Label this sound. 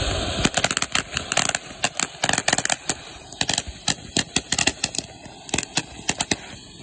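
firework fountain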